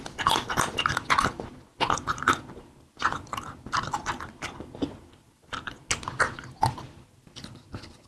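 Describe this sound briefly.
Close-up mukbang eating sounds: biting into and chewing fruit-filled wax candy, with repeated crunchy, clicking bites.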